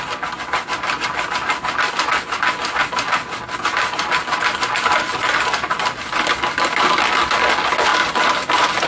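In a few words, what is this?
Lego bricks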